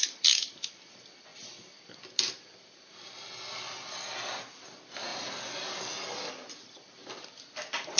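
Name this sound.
craft knife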